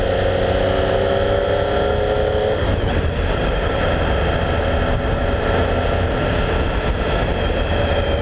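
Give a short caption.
Triumph Speed Triple's three-cylinder engine running under way.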